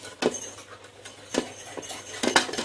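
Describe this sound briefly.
Metal ladle clinking and scraping against a wok as stir-fried luffa is scooped out onto a plate: about six sharp clinks, spaced irregularly.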